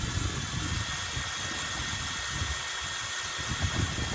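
Cordless drill running steadily with a stirrer paddle in a plastic jug, mixing concrete densifier with water, with a steady whine over an uneven low rumble.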